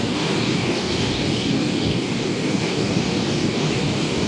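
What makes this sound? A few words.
surf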